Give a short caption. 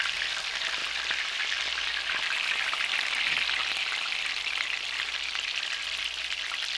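Chapli kabab patties shallow-frying in hot oil: a steady, dense crackling sizzle full of tiny pops, with a slotted spoon moving them in the pan.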